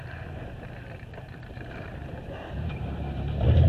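A car engine running nearby, getting louder near the end, as if revved or drawing closer.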